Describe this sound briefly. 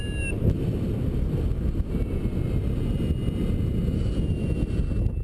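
Wind rushing over the microphone of a paraglider in flight.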